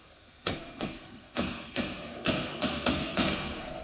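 A stylus tapping on a pen tablet or touchscreen while a word is handwritten: about eight sharp, separate taps, irregularly spaced, one as each pen stroke touches down.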